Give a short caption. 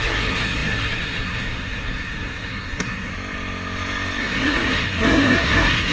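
Dirt bike engine revving up and down again and again under the rider's throttle, its pitch rising and falling in quick sweeps.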